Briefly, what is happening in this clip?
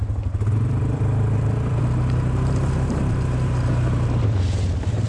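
Polaris Sportsman 570 ATV's single-cylinder engine running at low riding speed, its pitch stepping up and down a few times with the throttle.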